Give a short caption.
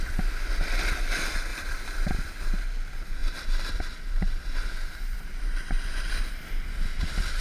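Snowboard sliding and carving over packed snow, a scraping hiss that swells and fades through the turns, under a steady rumble of wind buffeting the action camera's microphone, with occasional knocks.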